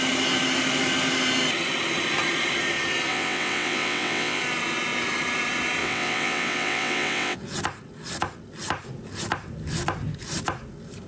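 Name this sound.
juicer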